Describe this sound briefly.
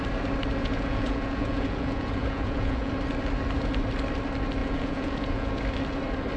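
Bicycle riding along a paved path: a steady rush of wind and tyre noise with a steady hum underneath.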